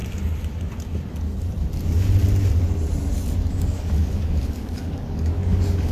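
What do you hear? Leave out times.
Low, steady rumble of a car in motion heard from inside the cabin, with a few faint clicks.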